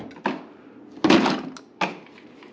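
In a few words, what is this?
handling noise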